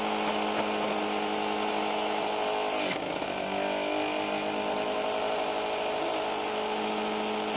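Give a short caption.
Electric juicer motor running at high speed with a steady whine.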